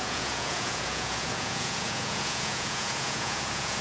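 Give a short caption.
Boat engine running steadily under way, with water rushing and splashing along the hull.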